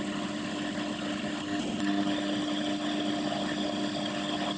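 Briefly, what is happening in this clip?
Metal lathe running steadily while turning a steel part, a constant mechanical hum with several steady tones and a hiss of cutting.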